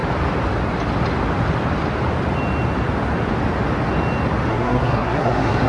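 Steady low rumble of road traffic, with heavy trucks passing.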